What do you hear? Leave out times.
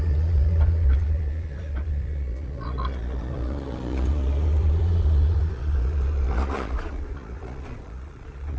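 Caterpillar 906 compact wheel loader's diesel engine working as it pushes snow, its rumble rising and falling with the throttle.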